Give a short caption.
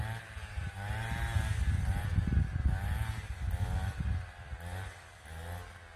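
An engine running.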